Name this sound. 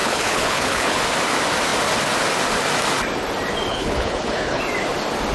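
river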